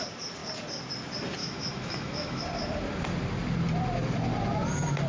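Crickets chirping in a fast, steady pulse that fades out about halfway through, with a few faint short bird calls and a few sharp taps. A low hum swells in the second half.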